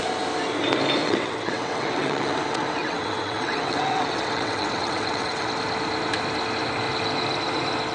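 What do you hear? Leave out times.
Mendel Max 2.0 3D printer running mid-print: a low, steady whirring hum from its fans and stepper motors.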